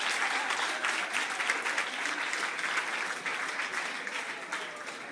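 Audience applauding: a dense patter of many hands clapping, easing off a little near the end.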